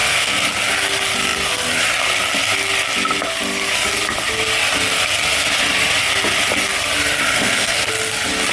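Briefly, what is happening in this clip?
Bone-in beef chunks sizzling as they fry with onion and garlic in olive oil in a stainless steel pot, stirred with a wooden spatula, with a few light clicks.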